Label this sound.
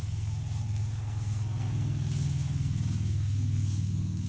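fan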